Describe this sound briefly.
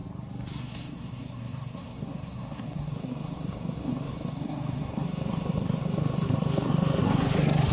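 A motor vehicle passing by.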